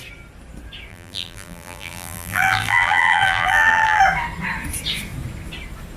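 A rooster crows once, a single call of about two seconds near the middle.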